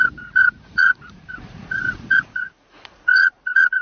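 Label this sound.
duck call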